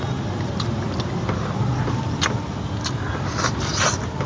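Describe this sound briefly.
Close-up eating sounds: sharp mouth clicks and wet chewing as a handful of rice and chicken stew is eaten.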